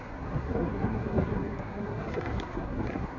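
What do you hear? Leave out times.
Wind buffeting the microphone of a moving bicycle, mixed with road noise.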